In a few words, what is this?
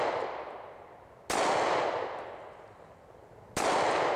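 pistol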